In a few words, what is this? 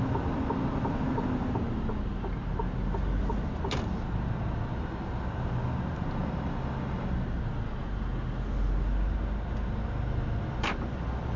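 truck engine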